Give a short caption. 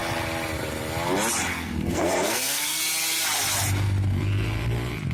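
KTM two-stroke dirt bike engine revving up and down over and over under hard load as it climbs a steep, muddy slope, dropping off briefly a couple of times.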